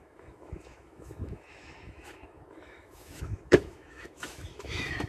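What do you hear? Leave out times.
Scuffs and footfalls of trainers on a brick wall and paving.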